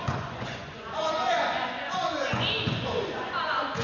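Young people's voices calling out in a sports hall, with a few dull thuds of a ball being hit and bouncing on the floor.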